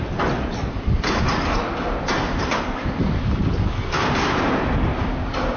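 Temporary metal mesh fence panels rattling and clanking as people climb over them: a string of knocks and scrapes, with a longer rattle about four seconds in, over low rumbling handling noise.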